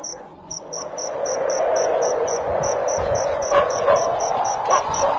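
Cricket chirping steadily, about four chirps a second, over a low background drone that swells from about half a second in.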